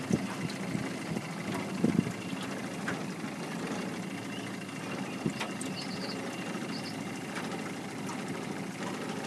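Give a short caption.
Small boat's motor running steadily at low speed, a continuous low hum.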